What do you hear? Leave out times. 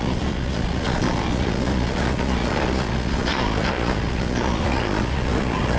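Spring Flamingo bipedal walking robot striding at speed.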